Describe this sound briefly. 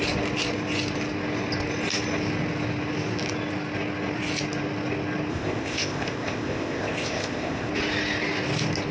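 Steel hairdressing scissors snipping through hair in short, irregular cuts.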